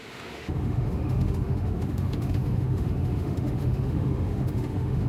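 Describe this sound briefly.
A car driving along a road, heard from inside the cabin: steady engine and road noise, strongest in the low range.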